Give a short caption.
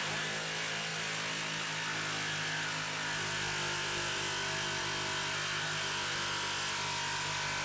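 Ryobi 18V brushless jigsaw cutting through a 2x4, its motor starting at once and running loud and steady under load. The blade is on orbital setting 1, a setting that cuts a 2x4 cleanly without much vibration.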